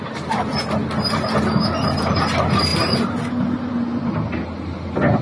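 Heavy machinery running steadily, with a faint whine that comes and goes.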